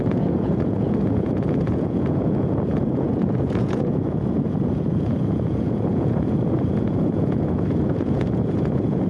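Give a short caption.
Steady wind rush buffeting a phone microphone while riding on a motorbike along a road.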